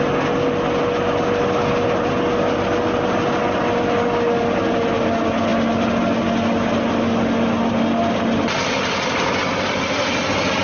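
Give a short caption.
New Holland FX450 forage harvester chopping corn: engine and cutterhead running steadily under load, with tractor engines alongside.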